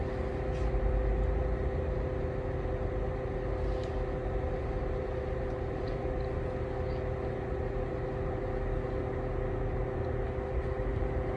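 Lasko CT32791 ceramic tower space heater running: a steady whoosh of fan air with a constant motor hum made of two steady tones.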